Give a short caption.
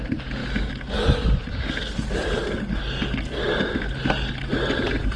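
Mountain bike ride noise on a narrow dirt trail: steady low rumble of tyres and wind on a handlebar-mounted camera, with the rider's heavy breathing in a regular rhythm.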